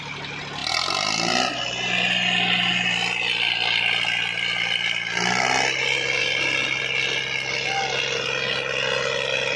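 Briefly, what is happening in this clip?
Diesel tractor engines of a Sonalika 35 and a Massey Ferguson straining under heavy load while pulling against each other on a chain.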